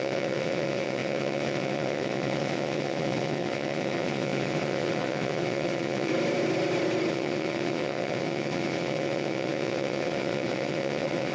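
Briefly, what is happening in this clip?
12-inch Craftsman (Atlas) metal lathe running steadily while a parting-off tool in a quick-change tool post cuts into a spinning metal workpiece. It is a steady machine drone with a higher steady whine over it, unchanging throughout. The cut is going through, though not cleanly: the tool is not making nice chips.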